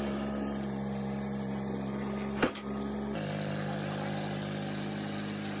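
Engine of a compact tracked loader running steadily, with a single sharp knock a little under three seconds in and a slight change in its tone shortly after.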